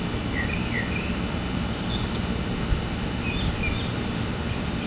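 Outdoor background noise, a low steady rumble, with a small bird giving short chirps a few times.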